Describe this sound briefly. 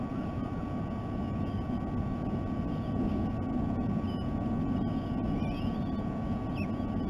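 Steady low rumble of background noise with a constant electrical hum through the nest-cam microphone.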